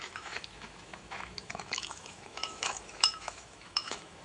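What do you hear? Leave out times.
Someone eating rice from a ceramic bowl: chopsticks clicking and scraping against the bowl, with quiet chewing.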